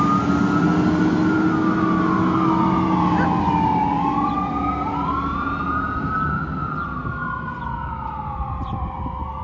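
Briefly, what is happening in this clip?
Fire engine siren wailing in slow repeated rises and falls over the rumble of the engine.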